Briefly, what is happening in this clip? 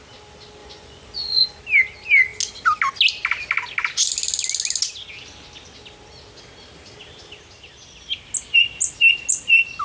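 Songbird singing: quick chirps and short downslurred whistles in irregular runs.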